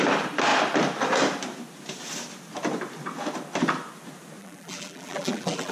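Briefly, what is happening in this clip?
Plastic wheel-well liner being pushed and flexed into a car's front wheel arch.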